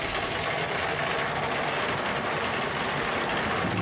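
A trawl net paying out down a trawler's stern ramp into the wake: a steady mix of machinery noise and rushing, churning water.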